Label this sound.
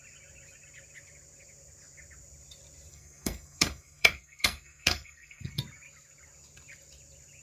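hammer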